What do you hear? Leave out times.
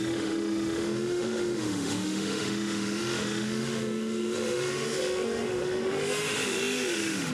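Lifted mud bog trucks' engines revving hard through a mud pit, the pitch climbing and dropping with the throttle.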